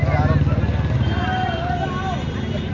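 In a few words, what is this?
vehicle engine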